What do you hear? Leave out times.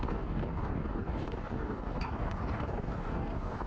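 Moto Guzzi Griso V-twin motorcycle engine running as the bike rides along a gravel road.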